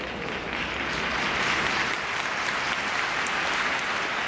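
Large stadium crowd applauding, swelling about a second in and then holding steady.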